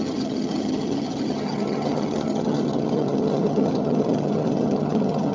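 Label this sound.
drill press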